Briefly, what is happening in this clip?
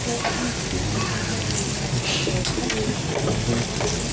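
Honey-glazed salmon sizzling on a hot grill, with scattered sharp crackles and pops.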